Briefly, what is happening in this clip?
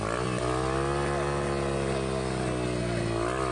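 Off-road trail motorcycle engine revving under throttle, its pitch rising and falling as the rider opens and eases the throttle.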